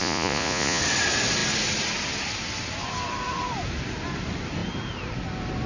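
Roar of the Antonov An-225 Mriya's six turbofan engines as it passes low overhead, loudest with a hissing rush about a second in, then easing as it moves away, with wind on the microphone. Onlookers' shouts and whistle-like calls rise and fall over it in the second half.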